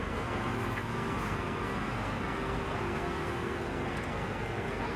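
Steady roar of airflow and engine noise inside an Airbus A320's passenger cabin in flight, with a faint steady hum through it.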